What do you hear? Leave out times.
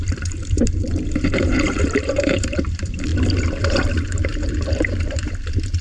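Muffled water sloshing and gurgling, heard underwater through an action camera's housing, with a low rumble and many irregular small clicks.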